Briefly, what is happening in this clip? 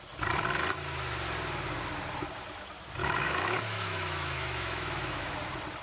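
Brabus valve-controlled exhaust on a Mercedes-Benz G500 4x4² twin-turbo V8, the engine blipped while standing and falling back to idle after each rev.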